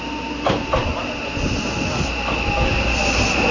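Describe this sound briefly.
JR West 521 series electric train's Mitsubishi IGBT-VVVF inverter whining, several tones sliding slowly down in pitch as the train slows into the station, with wheels clacking over rail joints.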